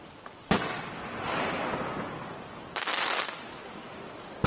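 Aerial firework shells bursting: a sharp bang about half a second in with a long rolling echo after it, a short crackle midway, and another bang near the end.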